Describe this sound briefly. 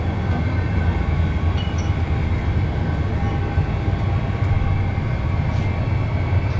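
Steady low hum and drone of supermarket refrigerated display cases running.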